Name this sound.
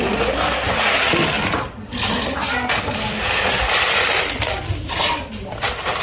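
pouring beans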